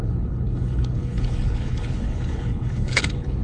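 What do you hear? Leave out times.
Low, gusting rumble of wind on the microphone.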